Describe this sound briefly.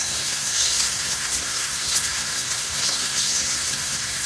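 Tap water running into a stainless steel kitchen sink and splashing against a steel pot.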